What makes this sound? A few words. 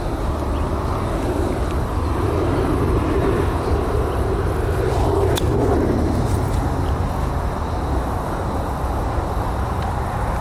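golf club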